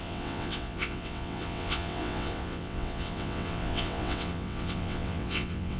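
Flexible-shaft rotary tool running, its handpiece scrubbing grime off the inside of a motorcycle engine's crankcase cover under a running tap. A steady hiss of water with scattered ticks from the tool against the casing, and a low motor hum that grows stronger about halfway through.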